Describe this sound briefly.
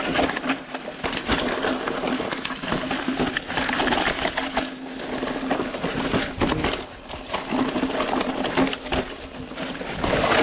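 Mountain bike with a CYC Photon mid-drive e-bike motor descending a rough dirt trail: the motor's steady whine runs under pedalling and drops out briefly a few times, over the rattle and clatter of tyres, chain and frame on the dirt.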